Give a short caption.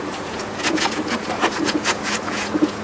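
Hand scrubbing of a dirty moped's bodywork during cleaning.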